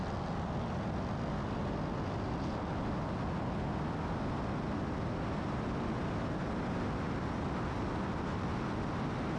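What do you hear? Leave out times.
Car engine and heavy wind rush at highway speed, heard from a camera mounted outside the car.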